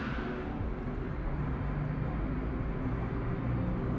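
Casino-floor ambience: a steady, dense wash of noise with a low hum and indistinct voices, starting suddenly.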